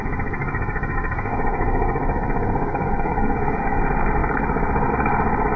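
String trimmer's small engine running steadily while cutting ditch grass.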